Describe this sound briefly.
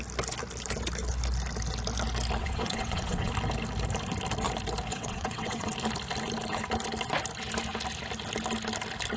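Freshly pressed apple juice pouring in a thin stream from a fruit press's stainless steel spigot into a plastic bucket, with a steady splashing trickle and many small drips.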